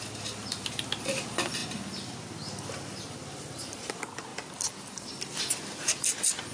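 Light scuffles and small clicks of baby monkeys and a dog tussling on dirt, scattered throughout, with a quick run of sharper, louder clicks about five and a half to six and a half seconds in.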